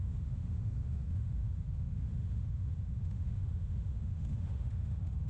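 Low, steady rumble of a large group of motorcycle engines idling and pulling away slowly together.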